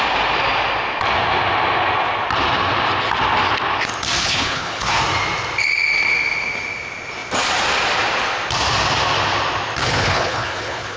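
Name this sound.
basketball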